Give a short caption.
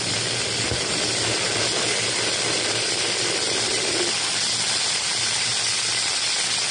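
Aluminium pressure cooker's whistle weight venting steam at full pressure.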